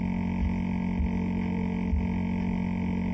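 Steady electrical hum with a few fixed tones, the recording's background noise, broken by three faint low knocks about a half, one and two seconds in.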